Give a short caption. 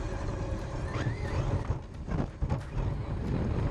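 Traxxas X-Maxx RC monster truck's brushless electric motor and drivetrain whining at speed over grass, over a low rumble of wind and tyres.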